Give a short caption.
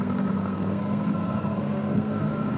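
Small youth ATV engine running as it is ridden, its pitch dipping and climbing again several times as the throttle is eased off and opened.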